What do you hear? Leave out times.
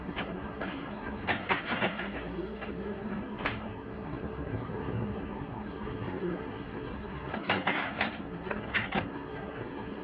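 Excavator's diesel engine running steadily, with sharp clanks and knocks at irregular intervals, several in quick clusters, as the bucket and boom work and scrape wet soil in the canal bed.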